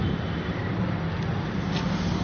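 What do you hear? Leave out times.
Street traffic: vehicle engines running with a low hum.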